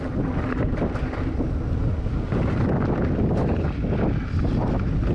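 Wind buffeting the microphone of a handlebar-mounted camera as a mountain bike rides fast down a dirt and gravel trail, with tyres crunching and the bike knocking and rattling over bumps.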